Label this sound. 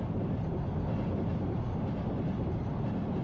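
train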